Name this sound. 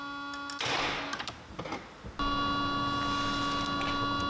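hum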